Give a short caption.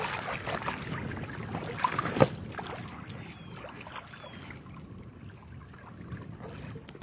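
Water sloshing and splashing as an inflatable air mat is pushed down into shallow lake water, submerged to find a slow leak.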